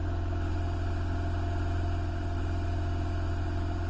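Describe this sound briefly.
Piston engine and propeller of a single-engine light aircraft in flight, a loud steady drone heard inside the cabin.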